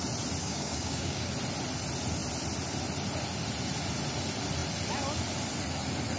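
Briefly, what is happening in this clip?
Muddy floodwater rushing and cascading over an eroding earth bank, a steady unbroken roar of churning water.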